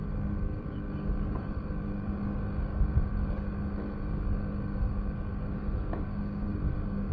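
Wind buffeting the microphone and water around a kayak, with a faint steady hum underneath and a few faint ticks.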